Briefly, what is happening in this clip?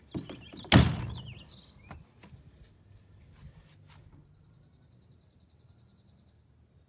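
Travel trailer entry door and screen door being worked: latch clicks and knocks.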